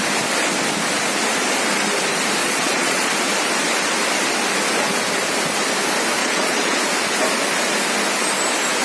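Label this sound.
rain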